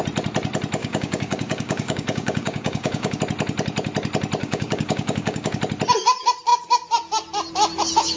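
Freshly refreshed Yamaha Mio Sporty four-stroke scooter engine, bored to 59 mm, running with a rapid, even pulse, which the mechanic signals is running well. About five and a half seconds in it cuts off abruptly and a baby laughs in high, rising giggles, with a deep thud near the end.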